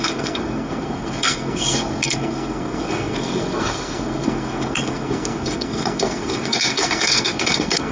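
Scattered small metallic clinks, knocks and rattles from handling a van's rooftop tent and its fittings: a few single clicks about one to two seconds in, then a denser run of rattling near the end.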